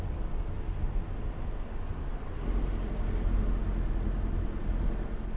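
Vehicle driving on a road, with a steady low rumble of engine and road noise. A short high chirp repeats two or three times a second over it.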